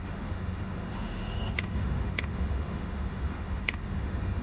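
Four sharp computer mouse clicks, the middle two close together, over a steady low background rumble.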